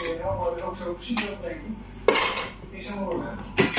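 Kitchen clatter of dishes and utensils: a few sharp clinks and knocks, the loudest cluster near the end, with a voice speaking softly in between.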